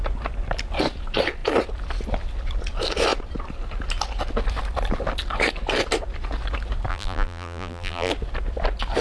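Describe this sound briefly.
Close-miked eating sounds of a person biting into and chewing roasted pork.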